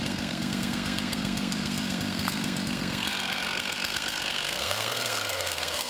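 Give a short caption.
Gas chainsaw running steadily while cutting limbs.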